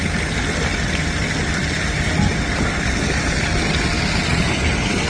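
Steady, even rushing background noise with no distinct events in it.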